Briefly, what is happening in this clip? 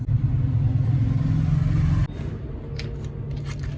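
Handling noises: many short clicks, taps and scrapes over a steady low rumble that rises and falls in steps.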